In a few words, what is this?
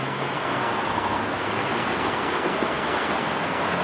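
crossing bell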